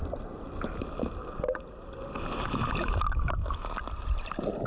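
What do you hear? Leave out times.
Muffled gurgling and knocking of creek water heard from underwater.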